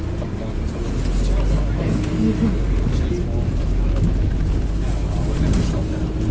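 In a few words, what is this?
bus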